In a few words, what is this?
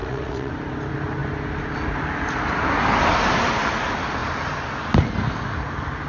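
fireworks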